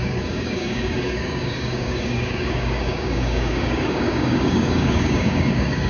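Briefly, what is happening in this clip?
Loaded ethanol tank cars of a freight train rolling past.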